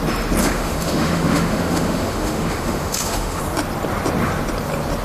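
A woman chewing a mouthful of spicy instant fried noodles and fried egg close to a lapel microphone: soft wet mouth sounds with many small scattered clicks, over a faint steady low hum.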